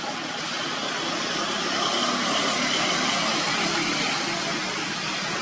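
Steady outdoor background noise, a continuous even hiss that swells slightly in the middle, with no distinct animal calls.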